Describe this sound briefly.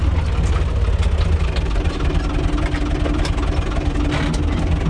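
UTB 445 tractor's diesel engine running steadily under way, heard from inside its cab, its note wavering a little with the load.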